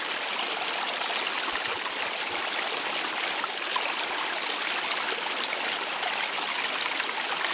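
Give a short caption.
Mountain creek running down a rocky slope: a steady, even rush and splash of water over stones.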